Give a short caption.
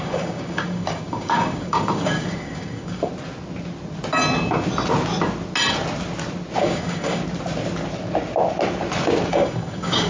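Irregular clinks, knocks and scrapes of metal utensils against a pan and dishes as they are handled, over a steady low hum.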